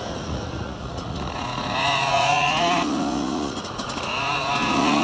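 Dirt bike engine heard from on board: revving up and holding, dropping back about two and a half seconds in, then climbing again near the end.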